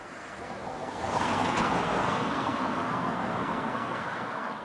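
Rushing tyre and engine noise of a road vehicle going by, swelling about a second in, holding steady, then easing near the end.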